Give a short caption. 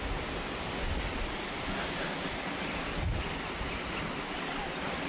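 Steady wind noise on the microphone, with a few short low thumps.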